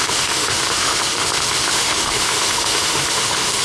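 Oil sizzling steadily in a pot on the stove as rice-flour poricha pathiri fries: a continuous hiss with many small crackles.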